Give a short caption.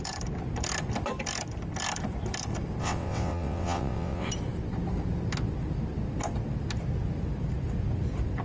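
Ratchet and socket backing out a long bolt from the lawn mower's belt guard.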